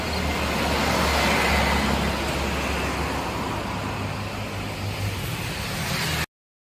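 Outdoor street ambience: steady road traffic rumble with a low drone. It cuts off abruptly to silence near the end.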